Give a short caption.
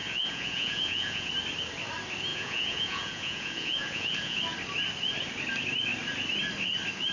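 A steady chorus of rapid, high-pitched chirping. Underneath it.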